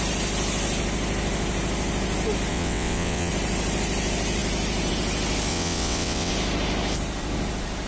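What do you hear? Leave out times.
An engine idling steadily with a low hum.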